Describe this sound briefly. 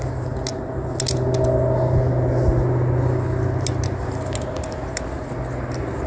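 Butterfly knife (balisong) spun through repeated rollovers: light metallic clicks and rattles of the handles swinging on their pivots around the blade.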